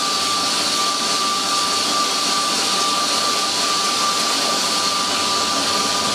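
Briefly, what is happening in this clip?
Electric grouting equipment running steadily, its motor giving a constant high whine over an even mechanical noise.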